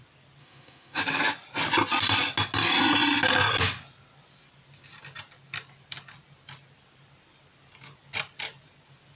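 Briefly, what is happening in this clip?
Metal palette knife tapping and scraping on a hard board as it works green decorative plaster: scattered light clicks.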